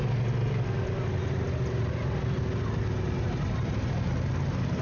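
A large vehicle's engine running steadily at low revs, a continuous low hum.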